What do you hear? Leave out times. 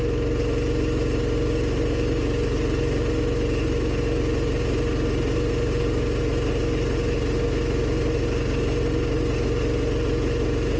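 Honda GX160 single-cylinder four-stroke engine driving a generator, running steadily under a 1,000-watt electrical load on GEET-reactor fuel.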